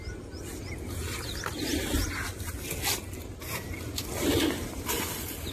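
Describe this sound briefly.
Dry straw and fodder rustling and crunching under footsteps as someone walks over and searches the heap, in irregular scrapes with scattered sharp clicks.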